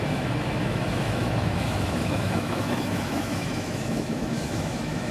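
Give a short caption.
Loaded double-stack intermodal well cars rolling past at track speed: a steady rumble of steel wheels on the rails, with a few thin, steady high tones over it.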